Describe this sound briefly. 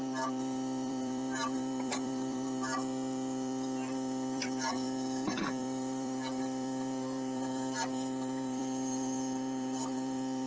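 Steady electrical hum with a buzz of overtones from a small fan motor and coil rig running on the bench.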